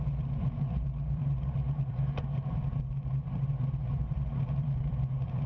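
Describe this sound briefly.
Steady rush of wind and road noise on a camera riding on a racing bicycle at speed, loudest and deepest at the low end.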